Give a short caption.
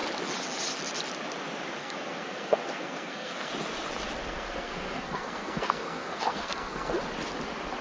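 Steady rush of a small creek's flowing water, with brief ticks and small splashes now and then.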